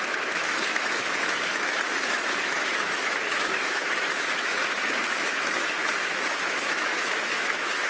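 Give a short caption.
Large audience clapping in a long standing ovation: dense, steady applause at an even level throughout.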